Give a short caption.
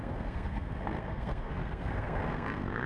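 Motocross dirt bike engine from the rider's helmet camera, revving up and falling off over and over as the rider works the throttle through turns and jumps, over heavy wind rush on the microphone.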